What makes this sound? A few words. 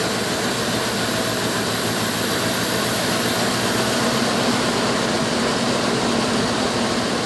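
truck engine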